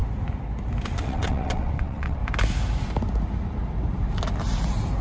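Steady low rumble inside a car's cabin, with a scattering of light, sharp clicks and taps.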